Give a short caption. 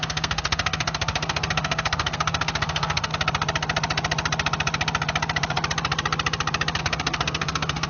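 Single-cylinder diesel engine of a two-wheel paddy tractor running steadily.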